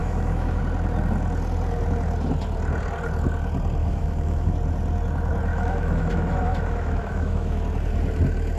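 Farm tractor engine running steadily as it tows a wooden trailer, with one sharp knock near the end.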